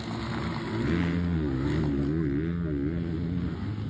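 Motorcycle engine revving, its pitch rising and falling over and over, louder from about a second in.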